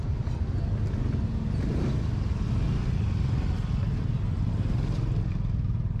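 Motorbike traffic: engines running and passing close by in a busy market street, a steady low rumble that swells briefly about one and a half seconds in.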